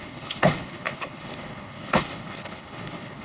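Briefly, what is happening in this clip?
Small hand axe chopping into the trunk of a standing tree.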